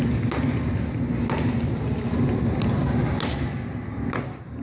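Crisp stamps of drill boots on paving: about five sharp footfalls roughly a second apart, over a steady low background rumble.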